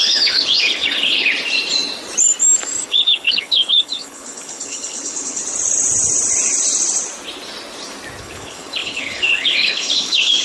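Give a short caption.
Several birds chirping and singing in a busy chorus of quick, high calls.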